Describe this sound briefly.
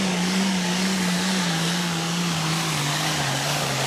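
Super Pro Farm pulling tractor's diesel engine making a pull.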